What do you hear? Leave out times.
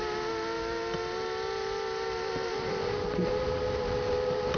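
Eachine Racer 250 quadcopter in flight: its motors and propellers give a steady buzzing whine made of several close pitches that slowly drift apart and back together.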